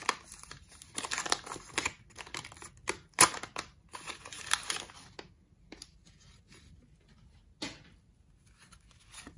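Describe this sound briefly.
A 1990 Fleer baseball card wax pack being torn open.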